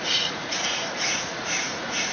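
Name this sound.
robotic arm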